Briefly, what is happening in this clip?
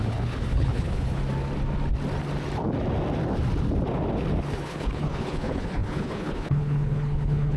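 Small river boat's outboard motor running steadily under way.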